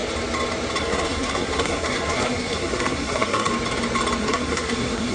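A cylinder-head surfacing machine runs on automatic feed, its large rotary disc cutter spinning against the deck of an aluminum Toyota 22R cylinder head. It makes a steady mechanical hum with a constant low drone, and a fainter higher ring comes and goes.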